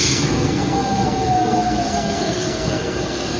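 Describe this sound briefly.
Seoul Subway Line 5 train heard from inside the car, slowing into a station. A steady rumble of wheels and running gear carries a thin motor whine that falls slowly in pitch as the train brakes, and the whole sound eases gradually.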